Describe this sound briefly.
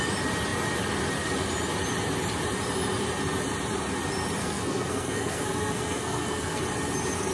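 Wirtgen W 120 CFi compact cold milling machine cutting asphalt pavement, its diesel engine and milling drum making a steady, loud grinding noise with a constant tone running through it.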